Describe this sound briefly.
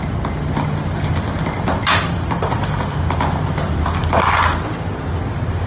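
Hand repotting into a ceramic pot: a few scattered knocks and scrapes as potting soil is poured from a cut plastic-bottle scoop and poked in with a wooden stick, over a steady low hum.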